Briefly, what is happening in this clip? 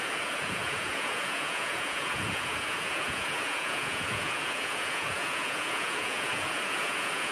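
Steady hiss of heavy rain falling.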